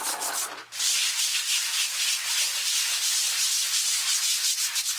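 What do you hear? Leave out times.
A deck scrubber brushed back and forth over wet porphyry paving slabs with patio slab cleaner, scouring off green algae growth.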